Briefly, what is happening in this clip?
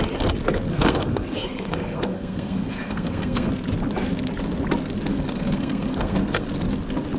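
Mountain bike ridden hard over rough off-road ground: a steady tyre and drivetrain rumble with frequent rattles and knocks from the bike, and some wind on the microphone.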